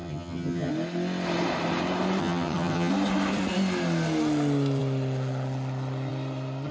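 Peugeot 206 rally car's engine revving hard as it pulls away from a standstill on a gravel road, with gravel spraying from the spinning wheels. The revs climb steeply, drop once about four seconds in at a gear change, then hold and fade as the car drives off.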